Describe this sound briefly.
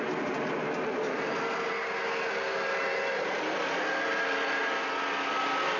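O gauge model steam locomotive running on three-rail track: steady rolling noise of wheels on rails.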